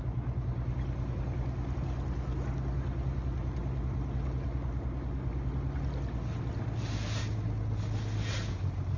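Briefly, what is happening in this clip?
A motorboat engine running steadily at low speed, with a low, even hum.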